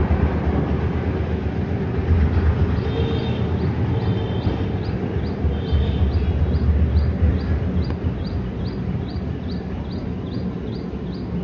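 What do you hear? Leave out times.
Outdoor ambience.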